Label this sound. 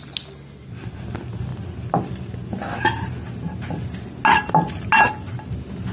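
wooden spoon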